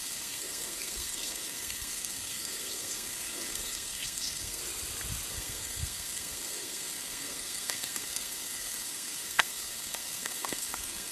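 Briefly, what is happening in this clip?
Steady hiss of water spraying from a leaking bore pipe, broken by scattered clicks and splashes as a heeler puppy snaps at the spray.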